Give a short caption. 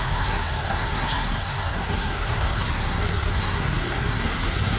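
Kubota tractor's diesel engine running steadily as it pulls a disc plough through a dry field, a low even hum with a few faint clicks.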